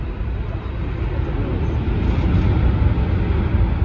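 Airbus A380's four jet engines at takeoff thrust, a deep rumble growing louder as the airliner accelerates down the runway.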